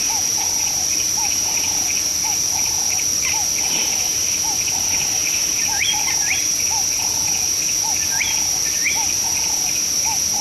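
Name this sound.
insects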